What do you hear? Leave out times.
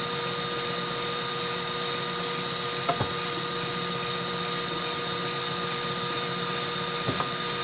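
Homemade DIY 3D printer running mid-print.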